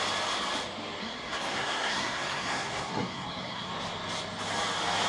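Steady machine noise: an even hiss with a low hum underneath, dipping slightly in its upper part about half a second in and again around the middle.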